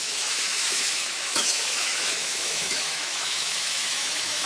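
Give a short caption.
Cauliflower florets sizzling as they fry in oil in a metal karahi, with a metal spatula scraping and knocking against the pan a few times.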